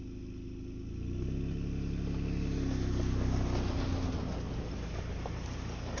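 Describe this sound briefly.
A 2022 Nissan Frontier's V6 engine running under load while driving.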